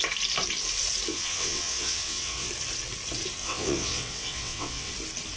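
Sliced onion and garlic sizzling in hot oil in an aluminium pot: a steady frying hiss with scattered crackling pops. About three and a half seconds in, a wooden spatula starts stirring them, knocking and scraping against the pot.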